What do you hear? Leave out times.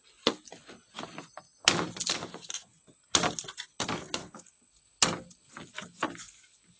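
Machete chopping and splitting green bamboo poles: irregular sharp whacks and cracks, some longer and crackling as the bamboo splits, in runs with short pauses between them. A faint steady high whine runs underneath.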